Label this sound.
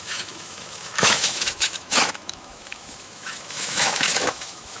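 digging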